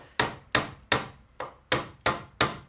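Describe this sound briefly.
Claw hammer driving a cable staple into a wooden stud to hold Romex cable to the framing.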